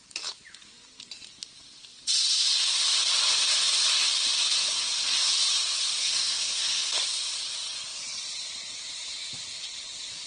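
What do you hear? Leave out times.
Spice mixture frying in hot oil in a steel kadai.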